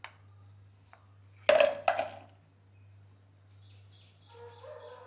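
Lumps of jaggery dropped into an empty stainless steel saucepan: two loud clattering knocks about one and a half seconds in, roughly half a second apart.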